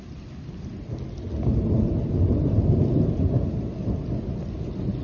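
Rolling thunder from a nearby thunderstorm: a low rumble that swells about a second in, rolls on for a few seconds, eases off and builds again near the end.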